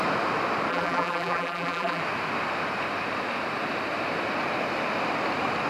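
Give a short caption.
Sea surf washing up onto a sandy beach.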